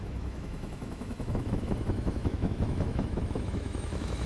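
Bell UH-1 Huey helicopters in flight: rotor blades beating in rapid, even thuds, growing louder about one and a half seconds in, with a high whine rising in pitch through the second half.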